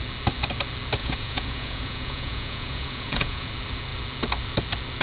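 Computer keyboard keys clicking as a few short commands are typed: a quick run of keystrokes, then a louder single click about two and a half seconds in and a few more clicks near the end. A steady electrical hum and hiss lie underneath.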